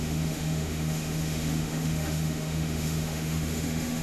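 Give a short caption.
Steady low mechanical hum of a commercial kitchen, from the exhaust hood fan and the lit gas wok burner.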